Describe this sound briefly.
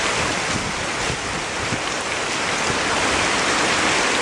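Heavy rain pouring down onto stone pavers, rocks and garden plants.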